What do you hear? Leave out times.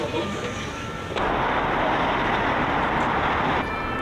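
Footsteps and knocks on stone stairs.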